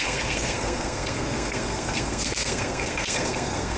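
Paper and packaging being handled: light rustling with a few sharp clicks and taps, the sharpest about two and a half seconds in.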